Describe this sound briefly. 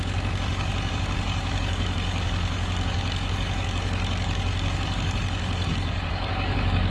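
A few light clicks.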